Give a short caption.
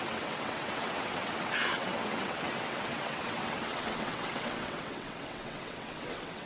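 A small stream's waterfall rushing steadily over rocks, a constant hiss of falling and splashing water.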